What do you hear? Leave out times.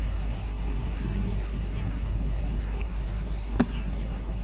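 Outdoor shoreline ambience: a steady low rumble with faint, brief high chirps. Two sharp clicks.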